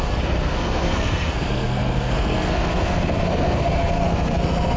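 Two motorcycles riding along at steady speed, engines running and getting slightly louder as they come closer.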